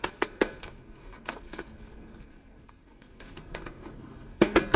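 Hard plastic toy dart blaster being handled: scattered light clicks and taps of plastic, with a quick cluster of louder clicks near the end.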